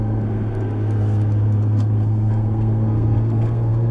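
Nissan 240SX's swapped RB20DET turbo straight-six and drivetrain running at a steady cruise, heard from inside the cabin. A gearbox whine is present with the clutch out, which the driver takes as a sign the transmission is going out (gears or synchros).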